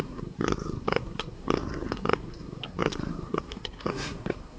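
Domestic cat purring close to the microphone, a steady low rumble, with soft irregular clicks over it.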